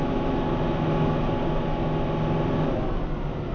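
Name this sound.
tractor engine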